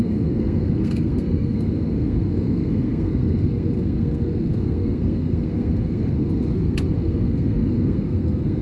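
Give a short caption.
Steady cabin noise of an Airbus A320-family jet airliner in flight, heard from a window seat: the constant low rumble of the turbofan engines and the airflow over the fuselage, with a faint steady hum.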